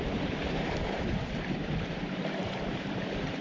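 Wind buffeting the microphone in an uneven low rumble, over the splash of choppy water lapping around the boat.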